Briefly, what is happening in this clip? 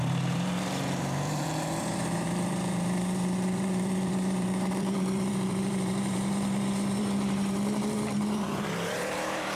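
A 1500-horsepower Duramax diesel drag truck launching and accelerating down the strip.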